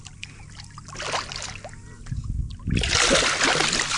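Hooked redfish thrashing at the surface beside a kayak, splashing water. Faint small splashes and ticks at first, then heavier splashing in the last second or so.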